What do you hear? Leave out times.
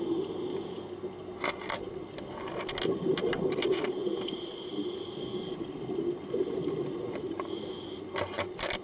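Scuba diver breathing through a regulator underwater.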